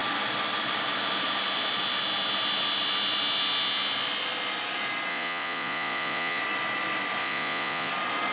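Sliding miter saw running with a steady motor whine as its blade cuts down through a wooden jig block. Near the end the motor winds down, its pitch falling.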